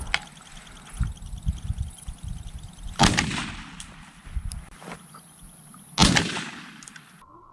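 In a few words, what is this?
shotgun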